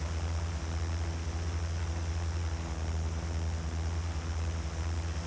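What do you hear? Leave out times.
A drone's propellers and motors humming steadily in flight.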